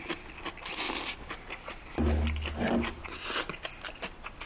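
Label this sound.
noodle slurping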